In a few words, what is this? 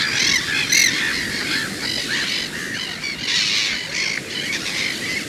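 goose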